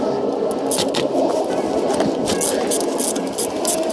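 Socket-wrench ratchet clicking in short irregular runs as it turns the oil pan drain bolt loose, with the clicks coming thickest in the second half.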